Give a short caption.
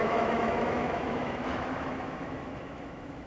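Subway train running noise closing out the track.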